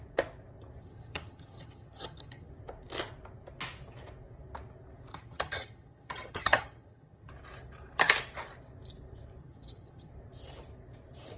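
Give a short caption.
A chef's knife and hands knocking on a plastic cutting board as diced celery is gathered.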